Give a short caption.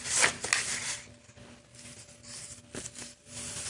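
A sheet of paper being folded and creased by hand: rustling and sliding paper with fingers pressing and running along the folds, in uneven bursts and a few sharp clicks, over a faint steady hum.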